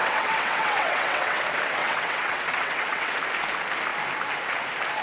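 Theatre audience applauding steadily at a curtain call, the clapping slowly fading.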